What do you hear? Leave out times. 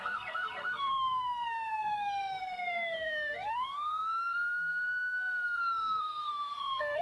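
Emergency-vehicle siren wailing.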